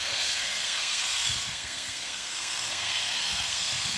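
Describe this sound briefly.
Steam hissing from BR Standard Class 4 tank locomotive 80104 as it moves slowly forward with its cylinder drain cocks open.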